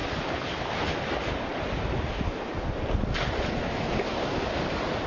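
Surf breaking and washing up the beach, with heavy wind buffeting the microphone.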